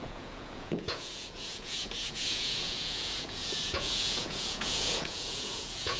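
A whiteboard eraser rubbing across a whiteboard, wiping off the writing in a run of hissing back-and-forth strokes that starts after a short knock about half a second in.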